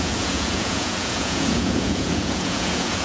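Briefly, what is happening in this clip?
Thunderstorm: steady rain with rolling thunder.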